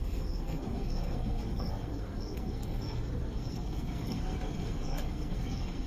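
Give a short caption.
Small knife whittling a piece of wood by hand: soft scrapes and small irregular clicks as the blade cuts chips from the carving.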